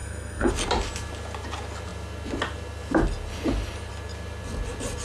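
A few scattered light knocks and clicks, about six in all, as small milled hard-PVC workpieces and a hand file are handled during deburring.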